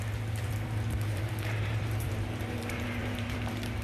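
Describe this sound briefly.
Rain falling steadily, with scattered ticks of drops and a low hum underneath.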